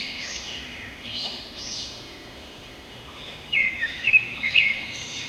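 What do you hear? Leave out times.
Birdsong.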